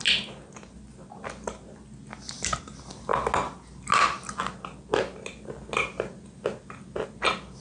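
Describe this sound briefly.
A person biting and chewing a lump of chalk close to the microphone: irregular sharp crunches and crumbly chewing.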